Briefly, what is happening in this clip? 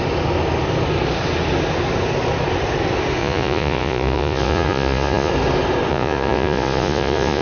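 Steady engine drone with a constant low hum, running without a break.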